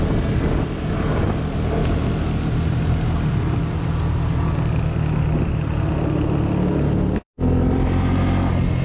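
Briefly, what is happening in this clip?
Quad bike (ATV) engine running steadily while ridden over sand, with wind noise on the microphone.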